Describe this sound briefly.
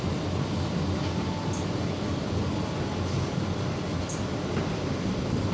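R160B subway train with Siemens propulsion running at speed on open track, with a steady rumble of wheels on rail.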